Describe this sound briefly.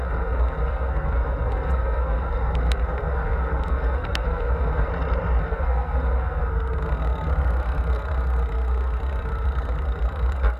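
Steady wind rush buffeting the microphone of a camera riding on a moving road bike, heaviest in the low end, with a few faint scattered clicks.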